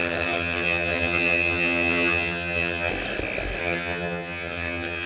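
Electric hand mixer running steadily on low speed, its beaters churning brownie batter in a glass bowl: a constant high motor whine over a rough churning noise.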